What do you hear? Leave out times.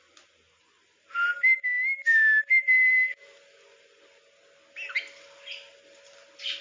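Caged rainbow lorikeets calling: short rising and falling whistles and shrill screeches in irregular bursts.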